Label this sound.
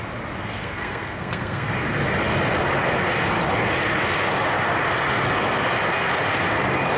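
jet engine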